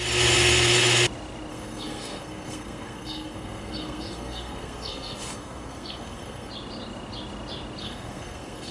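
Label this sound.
table saw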